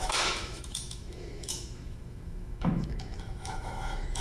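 Sharp metallic clicks and clatter of a spring-loaded cylinder hone's stones and arms as it is pulled out of and worked back into a cylinder bore with the drill stopped. The loudest click comes about a third of a second in, with three more over the next few seconds. The cordless drill spins up again near the end.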